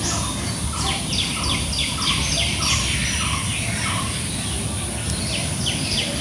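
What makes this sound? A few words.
bird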